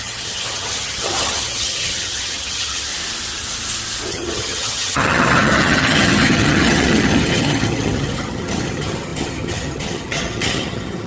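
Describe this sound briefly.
Water hose spraying a fine, hissing jet onto a horse's wet coat.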